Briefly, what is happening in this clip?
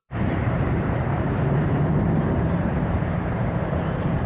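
A distant siren wailing.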